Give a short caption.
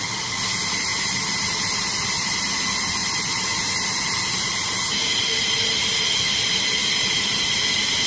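F-15E Strike Eagle jet engines running on the ground: a loud, steady rushing hiss with several high, steady whining tones.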